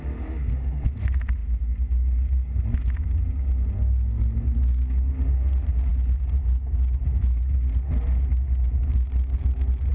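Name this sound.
car engine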